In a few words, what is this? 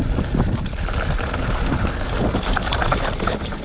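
mountain bike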